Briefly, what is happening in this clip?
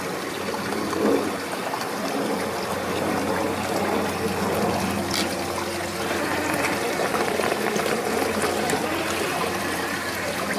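Stream water trickling and splashing around an Axial SCX6 1/6-scale RC rock crawler as it drives through the water and over rocks, with a faint steady whine from its electric motor and drivetrain.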